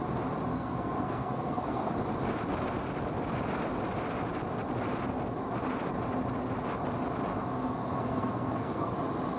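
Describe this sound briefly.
Vehicle in steady motion: a continuous rumble with a constant whine over it, unbroken throughout.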